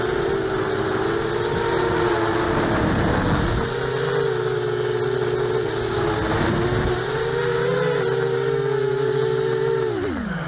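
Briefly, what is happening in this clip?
Mini quadcopter's four small brushless motors (ZMR1804 2400kv) and 5-inch three-blade props whining, heard from the onboard camera, the pitch rising and falling with the throttle.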